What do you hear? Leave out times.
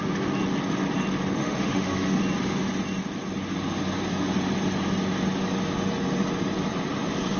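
Kubota DC-70 combine harvester running steadily while cutting rice: a continuous diesel engine hum with the mechanical noise of its cutting and threshing gear.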